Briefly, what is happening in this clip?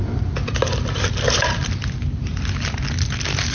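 Cardboard packaging handled and a clear plastic bag crinkling as a wrist watch is worked out of its small inner box.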